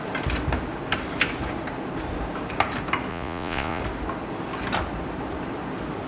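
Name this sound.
computer cables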